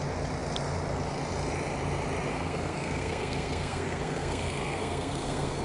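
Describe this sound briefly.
Steady low drone of running engines at an outdoor work site, with an even background hiss and a couple of faint ticks.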